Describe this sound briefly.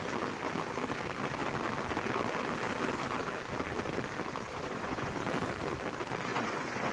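Steady heavy rain falling, a dense, even hiss that holds without a break.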